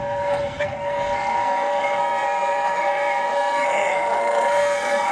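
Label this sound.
train horn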